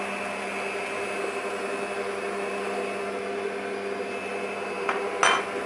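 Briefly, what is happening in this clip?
Electric stand mixer running steadily with its flat beater creaming butter, icing sugar and eggs in a steel bowl.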